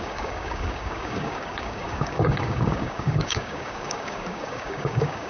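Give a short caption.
Steady rush of a riffled stream's current.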